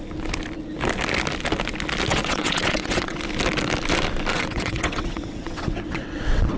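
Dry groundbait pouring from a crinkling plastic packet into a fabric bucket, the packet rustling and crumpling as it is shaken out.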